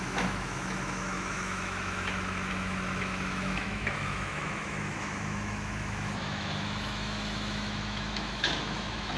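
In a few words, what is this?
backhoe loader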